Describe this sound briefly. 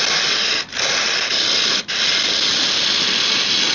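A turning tool cutting a hard wood blank spinning on a lathe.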